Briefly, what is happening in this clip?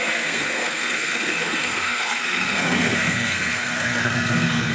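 Bachmann Spectrum HO 0-6-0 switcher locomotive running on track, its small motor and wheels giving a steady hiss.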